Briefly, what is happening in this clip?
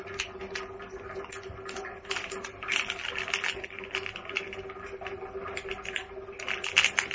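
Thin clear plastic wrapper crinkling and crackling in the fingers as a small packet is handled and opened, in quick irregular clicks. A steady hum sits underneath.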